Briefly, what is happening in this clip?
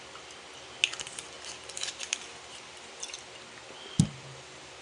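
Handling noise from a phone close to its microphone: four sharp knocks.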